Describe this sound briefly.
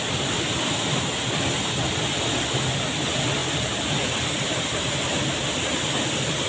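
Waterfall pouring into a rocky pool.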